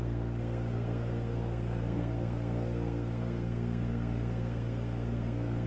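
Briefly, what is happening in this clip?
Aquarium pump humming steadily: a strong low buzz with a stack of fainter, higher steady tones above it.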